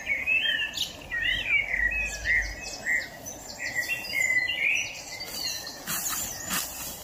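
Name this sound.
bird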